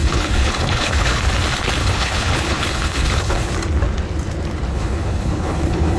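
Bicycle tyres hissing on the road surface while riding, over a low rumble of wind on the microphone. The hiss thins out about three and a half seconds in.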